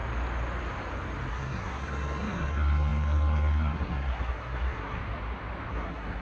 Central Area, Cluj-Napoca, Rumänien - Cluj, street crossing
At a street crossing of one of the central city main roads of Cluj. The sounds of traffic and people passing by. At the end in the distance the church bells of the nearby catholic church.
international city scapes - topographic field recordings and social ambiences